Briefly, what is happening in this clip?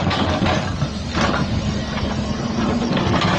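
JCB tracked excavator's diesel engine running steadily while the bucket digs into the hillside.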